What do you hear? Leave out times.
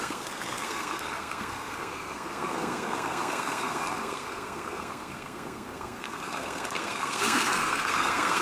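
Ocean surf washing onto a beach.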